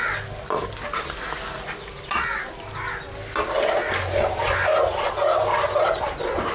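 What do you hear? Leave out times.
A slotted metal spoon stirring and scraping aloo keema in an aluminium pot, mixing in freshly added yogurt. A few isolated sharp knocks come first.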